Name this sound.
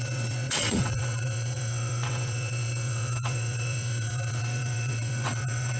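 car lift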